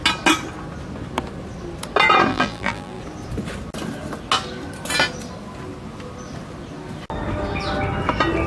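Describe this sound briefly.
A metal ladle clinking and scraping against a large aluminium soup pot while stirring.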